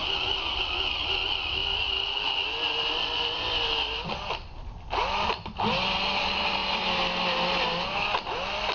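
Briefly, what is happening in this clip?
Cordless drill running as it drills into the BMW M30B30's intake manifold runner, a steady motor whine whose pitch sags a little under load.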